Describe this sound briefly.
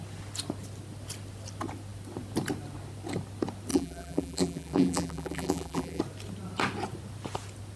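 Clear plastic slime tubs being handled, picked up and set down: scattered clicks, taps and crinkles.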